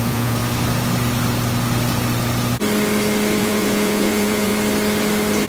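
A low, steady electrical hum with no other sound. Its pitch shifts abruptly about halfway through and switches back just before the end.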